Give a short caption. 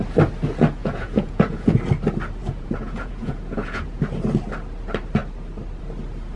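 Cats shifting and scratching in cardboard boxes.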